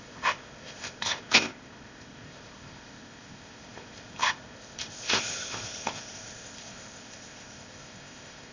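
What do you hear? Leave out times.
Spaghetti and clams being tossed and stirred in a metal frying pan: scattered clinks and knocks of a silicone spatula and clams against the pan.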